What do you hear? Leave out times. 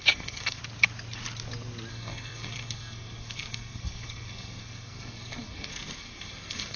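A single horse trotting in harness on grass, pulling a four-wheeled driving carriage: scattered light hoof and harness clicks over a steady low hum.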